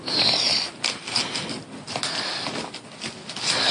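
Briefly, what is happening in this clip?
Stickers being picked and peeled off a paper sticker sheet: faint scattered rustles and small paper ticks.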